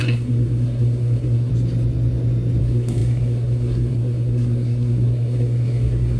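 A steady low hum fills the room, with a few faint clicks as small metal fittings and rubber o-rings are handled with gloved fingers.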